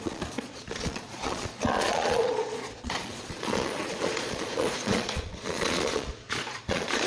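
Hands rustling crumpled paper packing and a plastic bag inside a cardboard box, with scattered light knocks and clicks as the box flaps are handled.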